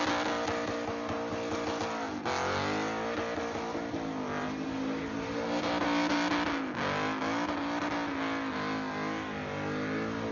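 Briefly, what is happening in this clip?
Toyota Land Cruiser farm ute doing a burnout: the engine is held at high revs, its pitch dipping and climbing back several times, over the hiss and squeal of spinning tyres.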